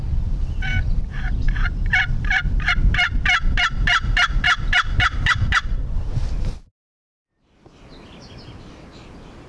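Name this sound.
turkey call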